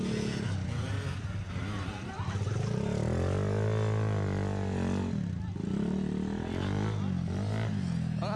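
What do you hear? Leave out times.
Off-road motorcycle engines revving on the race track, their pitch rising and falling.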